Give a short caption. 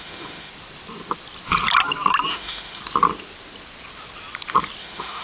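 Water sloshing and splashing around a camera bobbing at the surface, in irregular short bursts with small knocks and clicks between quieter gaps.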